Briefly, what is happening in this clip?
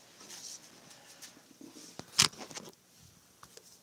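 Rustling and handling noises from a phone being moved about.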